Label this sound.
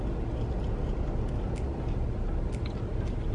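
car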